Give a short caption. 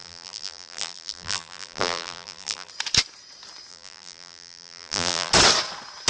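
AR-15 rifle firing at close range, many sharp shots mostly in quick pairs and short strings, with brief pauses between groups.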